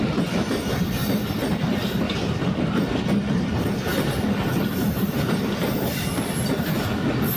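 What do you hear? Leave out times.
Passenger coaches of a Pakistan Railways express rolling past as the train pulls out: a steady rumble of steel wheels on rail, with clickety-clack over the rail joints and brief high wheel squeals.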